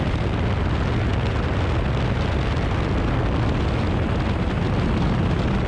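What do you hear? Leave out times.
Onboard sound of a Crossle 32F Formula Ford racing car at speed: its 1600 cc Ford Kent four-cylinder engine pulling hard under loud wind noise on the microphone.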